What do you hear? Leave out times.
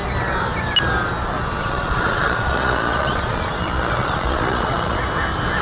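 Small electric motor and propeller of an E-flite UMX Pitts S-1S micro RC biplane whining in flight.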